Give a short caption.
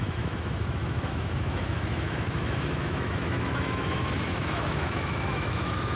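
City street traffic: cars and motorbikes running through a junction in a steady low rumble.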